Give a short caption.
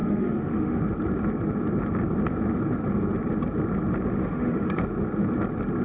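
Steady rushing ride noise of a bicycle rolling at about 25 km/h, picked up by a bike-mounted action camera: wind over the microphone and tyre noise on the paved path, with a few small clicks and rattles.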